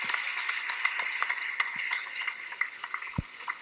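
Audience applauding: a dense patter of many hands clapping that gets quieter toward the end.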